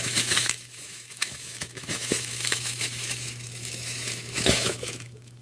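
Packaging around a coin being unwrapped by hand: crinkling and rustling in irregular bursts with small clicks, fading out near the end.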